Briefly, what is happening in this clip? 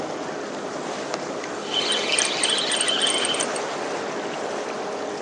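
Steady wash of seawater and wind at the breakwater.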